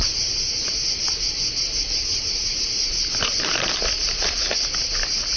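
A steady, high-pitched chorus of insects buzzing with a fast pulse. A short burst of crinkling, crackling clicks comes about halfway through.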